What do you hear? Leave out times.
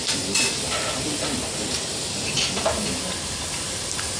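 Food sizzling steadily on a hot teppanyaki steel griddle.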